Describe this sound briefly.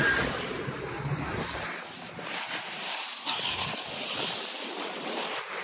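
Wind rushing over the microphone while riding down a ski slope, with the hiss and scrape of the rider's edges sliding over packed snow.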